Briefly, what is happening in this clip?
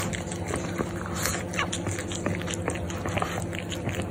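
A pug bitch licking and chewing at her newborn puppy and its umbilical cord, cleaning it just after birth: wet smacking with many small irregular clicks. A low steady hum runs underneath.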